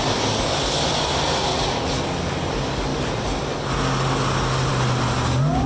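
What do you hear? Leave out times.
Callaway-supercharged V8 of a GMC Yukon Denali making a wide-open-throttle pull on a chassis dyno.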